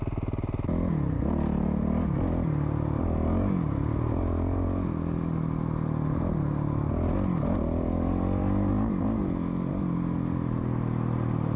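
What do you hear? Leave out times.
Suzuki RM-Z450's single-cylinder four-stroke engine through a Yoshimura RS-12 full exhaust, ridden on a dirt trail. It revs up and falls back over and over as the throttle is worked.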